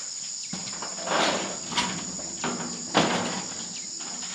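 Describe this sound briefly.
A steady, high-pitched chirring of insects runs throughout. Over it come scattered knocks, clatters and short scraping noises, clustered in two busy stretches.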